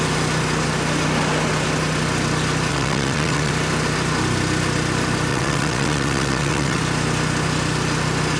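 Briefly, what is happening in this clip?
Small engine of the vehicle carrying the camera, running at a steady cruising speed with an unchanging pitch.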